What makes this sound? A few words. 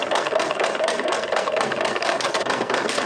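metal hammering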